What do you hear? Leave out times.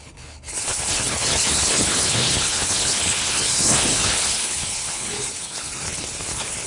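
Onions and green chillies sizzling as they fry in hot oil in a steel kadai, stirred and scraped with a metal spatula.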